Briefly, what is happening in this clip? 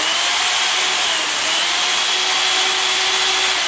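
Sencan CS 405 electric chainsaw running with no load, its motor and chain whirring steadily with a pitch that wavers gently up and down.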